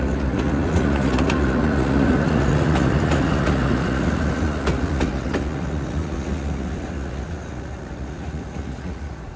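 A pair of Alstom diesel-electric locomotives running light with no train: engine drone with a few sharp clicks of wheels over rail joints. Loudest about one and a half seconds in, then fading steadily as they move away. One of them is heading back for maintenance after failing in service.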